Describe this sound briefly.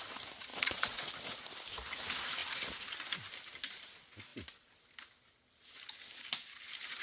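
Dry branches and brush rustling and crackling as they are handled and dragged, with a few sharp snaps.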